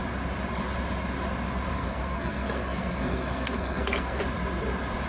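Steady low hum with a few faint clicks and crackles as a silicone spatula presses sticky marshmallow cereal-treat mixture into a foil pan lined with wax paper.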